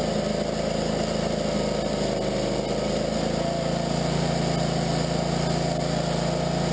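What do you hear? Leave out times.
Barreto tracked stump grinder's gasoline engine running steadily and loudly.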